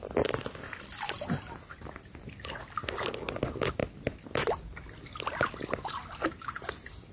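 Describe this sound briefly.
Irregular small splashes and sloshing of muddy water close by, from someone wading chest-deep in a pond.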